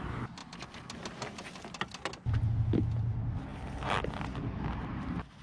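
A low engine-like hum that cuts in and out, with a run of sharp clicks and scraping noises in between.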